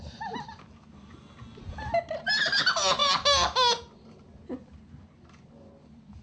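A young boy laughing hard in a quick run of high-pitched giggles, loudest from about one and a half to three and a half seconds in, with softer laughter near the start.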